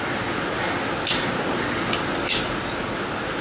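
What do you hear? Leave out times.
Sharp clicks of raw broiler chicken being cut on an upright boti blade: three clean snaps.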